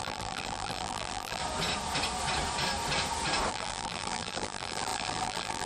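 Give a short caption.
Steam locomotive working under steam.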